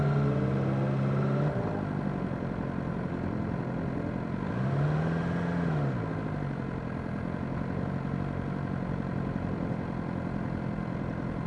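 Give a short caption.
Motorcycle engines idling in slow, stop-start traffic.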